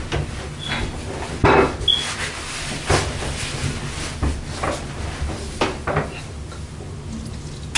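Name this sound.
door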